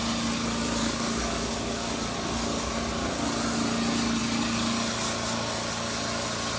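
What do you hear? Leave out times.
Diesel engine of a hot-water pressure washer running steadily, just after being started.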